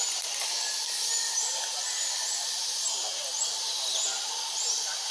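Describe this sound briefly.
Outdoor forest ambience: a steady high insect hiss with repeated short high chirps and faint distant voices.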